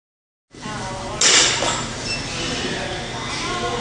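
A bat striking a baseball once off a tee: a single sharp crack about one and a half seconds in, with a short ringing tail, over voices talking in the background.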